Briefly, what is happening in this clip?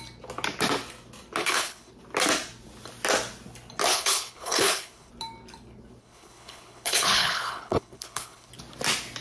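Repeated short clinks and knocks of a metal spoon against a ceramic bowl, with swallowing sounds while drinking water from a plastic bottle.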